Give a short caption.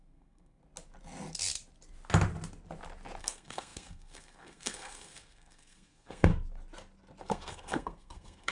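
A sealed Upper Deck SP Authentic hockey card box being torn open: wrapping and cardboard ripped and crinkled in uneven rips.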